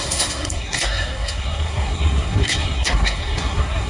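Turn signal stalk of a 1997–2003 Ford F-series truck being moved, a few short clicks about a second apart, with no flasher ticking after them: the turn signals are dead, which the owner puts down to a failed flasher relay.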